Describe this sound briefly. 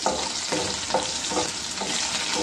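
Small sambar onions sizzling and frying in hot oil in a non-stick kadai, with a spoon clinking and scraping against the pan now and then as they are stirred.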